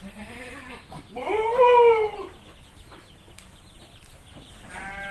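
Etawah crossbreed (PE) goats bleating: a faint call at the start, then one loud bleat about a second in that rises and falls in pitch over about a second, and a shorter, fainter bleat near the end.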